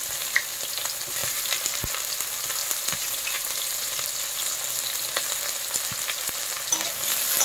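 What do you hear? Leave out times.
Sliced onions frying in hot mustard oil in a kadhai: a steady sizzling hiss, with a few sharp clicks scattered through it.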